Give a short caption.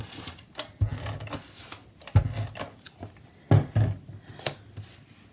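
Handheld tape runner laying adhesive onto cardstock in several short strokes, each a brief rasp with a soft knock against the table, with paper being handled.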